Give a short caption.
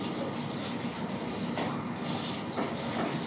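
Steady mechanical running noise of lab equipment, with a few light clicks as plastic microcentrifuge tubes and the centrifuge lid are handled.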